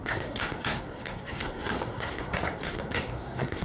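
A deck of cards being shuffled by hand: a soft, irregular run of sharp card clicks, several a second.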